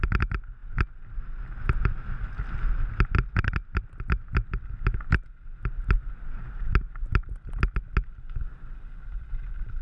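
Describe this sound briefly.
Mountain bike riding fast over a rocky gravel trail: tyres crunching on loose stones and a rapid run of irregular clattering knocks as the bike jolts over the bumps.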